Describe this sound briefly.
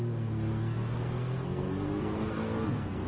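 Sea-Doo jet ski engine running under throttle.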